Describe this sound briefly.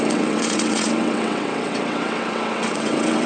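Small engine running steadily.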